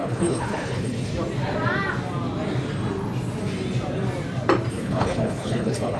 Köln Mülheim, Keupstr. - Kilim Restaurant
place revisited, 1 soup, 1 Lahmacun, as good as always...
(Sony PCM D50, Primo Em172)
Köln, Deutschland, 22 August